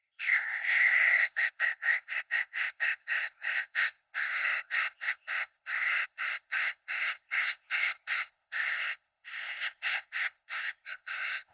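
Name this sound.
junglefowl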